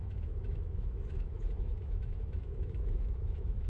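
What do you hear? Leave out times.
Steady rumble of bicycle tyres rolling along a paved path.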